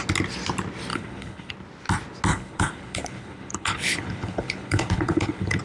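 Typing on a computer keyboard: irregular keystrokes, a few sharper single strokes one and a half to two and a half seconds in, then a quick run of keys near the end.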